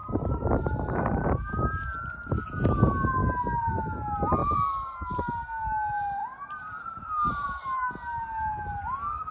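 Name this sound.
siren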